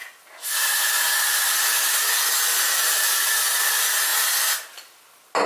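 Aerosol hairspray can spraying in one steady hiss for about four seconds, then a short knock near the end.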